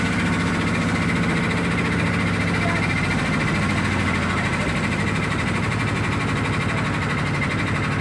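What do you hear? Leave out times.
Tour boat's motor running at a steady low hum while cruising along the stream.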